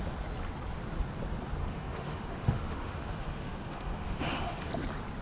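Water sloshing against a kayak hull, with a steady low rumble of wind on the microphone. There is one faint knock about two and a half seconds in and a short hiss near the end.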